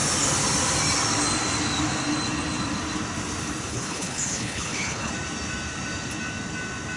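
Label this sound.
passenger train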